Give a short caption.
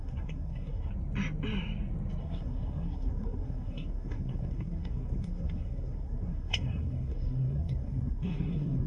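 A person chewing and biting into hot-sauced fried chicken wings, with small mouth clicks here and there, over a steady low rumble inside a car.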